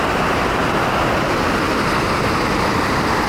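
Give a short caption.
Steady rushing of a shallow river flowing over stones and small rapids.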